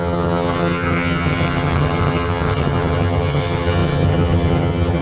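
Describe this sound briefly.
Yamaha Aerox scooter's single-cylinder engine pulling hard from a standing start under full throttle, running on a standard NGK spark plug.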